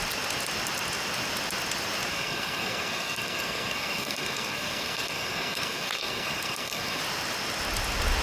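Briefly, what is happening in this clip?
Wood campfire crackling.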